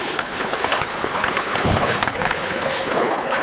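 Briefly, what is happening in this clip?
Ice hockey skates scraping and carving on the ice close up, with sharp clacks of sticks and puck.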